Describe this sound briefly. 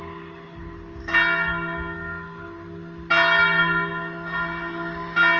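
Single large church bell, the church's bell 1 (its largest), swinging and ringing alone.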